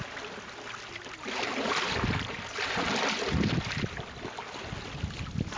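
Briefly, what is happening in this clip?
Wind gusting on the microphone in several surges, over water lapping and splashing around a kayak on rippled open water.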